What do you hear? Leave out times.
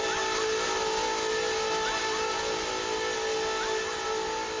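A droning soundtrack of several steady tones over a hiss.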